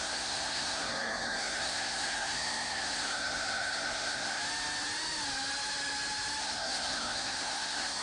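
FPV drone's electric motors and propellers whining, the pitch wavering up and down with the throttle. Near the end the whine dips sharply in pitch and climbs back.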